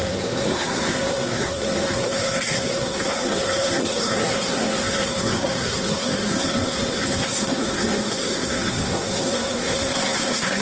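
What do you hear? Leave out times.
Flow abrasive water jet cutting a plate.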